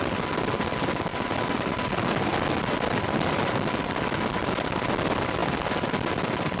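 AH-64 Apache attack helicopter's rotor chopping in a fast, steady beat as it hover-taxis low along the airfield, with a thin steady high whine running under it.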